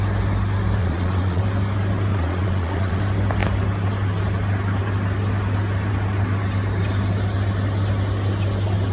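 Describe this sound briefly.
Steady low hum of aquarium air pumps and filtration, with a faint hiss of water and bubbling.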